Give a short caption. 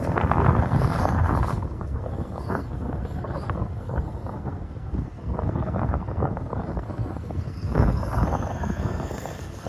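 Traxxas Slash RC short-course truck driving on a dirt track, its electric motor whining up and down in pitch as it speeds up and slows.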